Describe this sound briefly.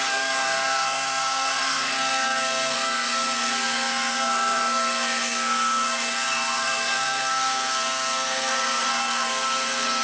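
Walkera M120D01 flybarless micro RC helicopter hovering: a steady electric motor whine and rotor hum at an even pitch.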